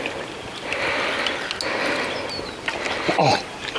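Near quiet: a faint steady hiss with a few faint, short ticks about halfway through, then a man's short "Oh" near the end.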